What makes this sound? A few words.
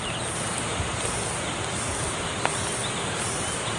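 insects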